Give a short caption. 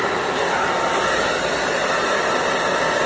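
Handheld hair dryer running steadily on its lower setting: a constant rush of air with a faint whine. Its owner feels the dryer may be dying.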